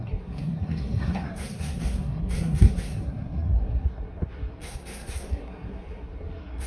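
Aerosol hairspray can sprayed onto the hair in several short hissing bursts.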